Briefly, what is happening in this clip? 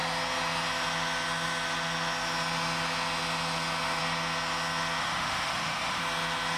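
Large radio-controlled scale model helicopters flying and hovering: a steady, high-pitched engine whine made of several tones at once over the rotor noise, with some tones sliding up and down as the models move about.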